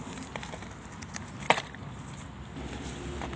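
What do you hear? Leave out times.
Tangled grass being pulled and torn by hand off a brush cutter's trimmer head.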